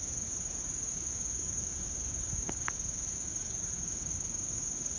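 A steady, high-pitched chorus of insects singing in the woods, with two faint clicks about halfway through.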